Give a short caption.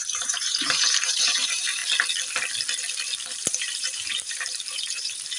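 Tadka of green chillies, curry leaves and mustard seeds sizzling and crackling in hot oil in an aluminium pan, stirred now and then with a steel spoon.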